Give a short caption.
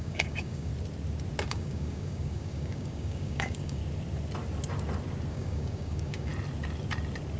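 Wood campfire crackling under a frying pan of dry red beans being stirred with chopsticks, with scattered sharp clicks, over a low steady rumble.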